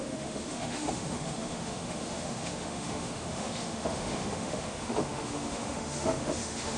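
LG VC2 washer-dryer's drum starting to turn in the wash cycle, with a brief rising motor whine, then water sloshing and splashing as the soaked duvet tumbles.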